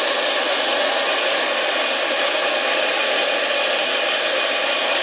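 Whole turkey deep-frying in a large aluminium pot of hot oil on a propane burner: a steady, loud sizzling hiss.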